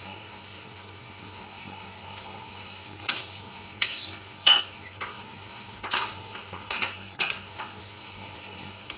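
A spoon clinking and scraping against a small glass bowl as crab meat is stirred: a run of short clinks from about three to seven and a half seconds in, two of them ringing briefly, then a few faint taps near the end. A steady low hum lies underneath.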